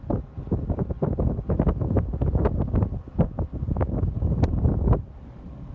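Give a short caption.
Steady road and engine noise inside a moving car.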